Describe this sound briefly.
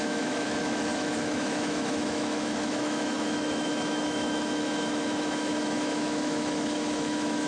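Four-seat chairlift's machinery running: a steady hum with several constant whining tones.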